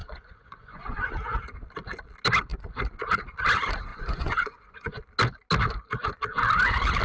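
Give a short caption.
Onboard sound of a 4x4 RC buggy's electric motor and drivetrain whining as the throttle goes on and off.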